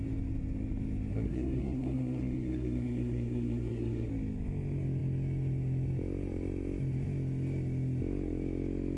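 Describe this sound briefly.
Suzuki GSX-R125's single-cylinder four-stroke engine, fitted with an aftermarket exhaust, pulling on the move. Its pitch climbs and falls through the bends, with several abrupt drops at gear changes.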